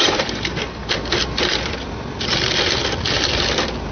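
RC car moving off over gritty asphalt: crackling and clicking of its tyres and drivetrain, in a burst just after the start and a longer spell in the second half.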